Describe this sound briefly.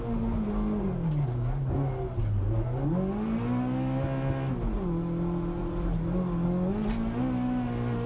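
Suzuki G13B 1.3-litre four-cylinder race engine with individual throttle bodies, heard from inside the car's cabin under hard driving. Its revs repeatedly drop sharply and climb again as the car brakes, shifts and accelerates through a series of bends.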